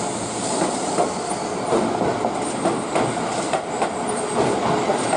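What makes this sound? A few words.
train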